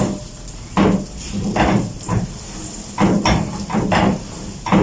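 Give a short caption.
A slotted spatula knocking and scraping repeatedly on a nonstick frying pan as stuffed bread loaves are pressed down, over a faint steady sizzle of frying.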